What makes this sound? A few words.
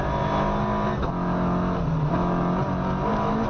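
rally car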